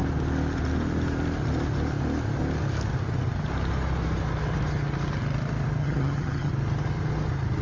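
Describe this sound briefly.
Quad bike engine running steadily while riding along a dirt trail, a low even drone throughout.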